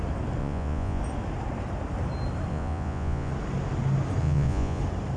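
Steady city road traffic: cars passing through a crossroads below, with one vehicle's engine swelling louder for a moment about three and a half to four and a half seconds in.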